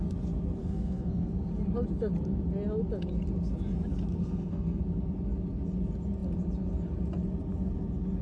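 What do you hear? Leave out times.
Jet airliner cabin noise during taxi, heard inside the cabin: a steady engine drone with a constant low hum and an even rumble underneath.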